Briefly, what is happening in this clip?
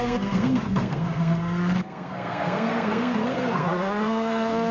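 Rally car engine revved hard, swinging up and down again and again as the car drifts, with tyre squeal and a few sharp cracks from the exhaust.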